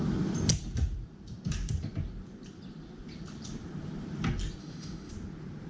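A few sharp clicks and knocks as a crow steps from the balcony rail onto a stainless-steel feeder tray and its feet and beak tap the metal, heard about half a second in, again past the middle and near the end, over a steady low rumble.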